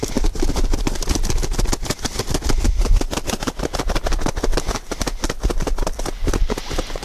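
A hen's wings flapping hard in rapid beats: the reflex thrashing of a chicken whose neck has just been broken.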